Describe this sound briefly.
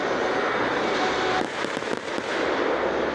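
Aerial fireworks shells going off.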